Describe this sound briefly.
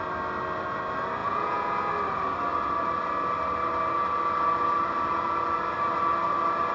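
Case IH Magnum 380 Rowtrac tractor's six-cylinder diesel running as it drives slowly on its rubber tracks, with a steady high whine over the engine, growing louder as it comes closer.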